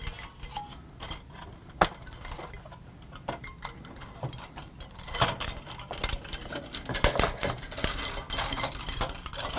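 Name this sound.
metal parts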